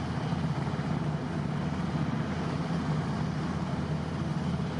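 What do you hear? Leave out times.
NH90 helicopter hovering low, its main rotor beating rapidly over the steady run of its twin turboshaft engines.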